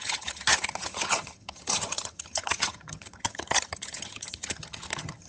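Foil wrapper of a football trading-card pack being torn open and crinkled by hand, a dense run of crisp crinkles that stops near the end.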